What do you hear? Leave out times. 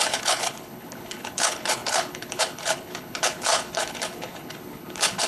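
An FII 3x3 speedcube lubricated with shock oil, turned fast with one hand: rapid plastic clicking and clacking in bursts with short pauses between groups of moves.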